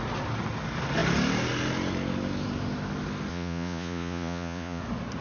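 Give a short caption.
City street traffic: several motor vehicles pass one after another, their engine and tyre noise swelling and fading.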